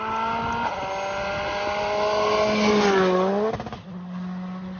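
Škoda Fabia Rally2 rally car's turbocharged four-cylinder engine at high revs on a gravel stage, its pitch jumping up about a second in and climbing, then dipping and swinging back up before cutting off at about four seconds, when a quieter, steadier engine note takes over.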